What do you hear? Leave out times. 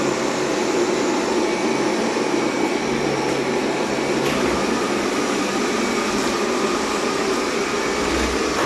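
Xiaomi Mi Robot Vacuum-Mop Essential robot vacuum running on turbo suction as it drives across a tiled floor: a steady fan whir, with a few faint clicks.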